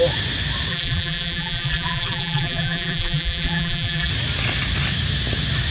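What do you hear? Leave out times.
Steady, high-pitched insect chorus buzzing at two pitches, over a low rumble.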